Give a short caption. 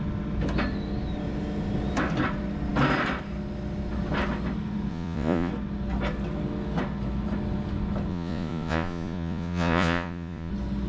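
Yanmar mini excavator's diesel engine running steadily while the bucket is worked through its curl and roll-back.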